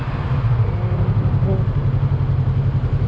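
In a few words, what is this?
motorcycle engine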